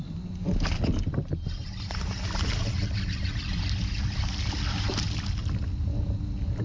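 A bass being fought and reeled in to a kayak: a sudden jump in sound with a few sharp clicks about half a second in, then reel cranking and the fish splashing at the surface over a steady low rumble.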